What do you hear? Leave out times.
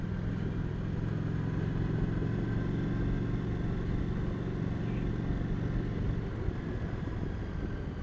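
Cruiser motorcycle's engine running as it rides along, with wind rush.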